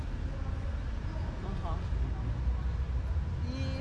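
Steady low rumble of outdoor background noise, with a few short spoken sounds about two seconds in and near the end.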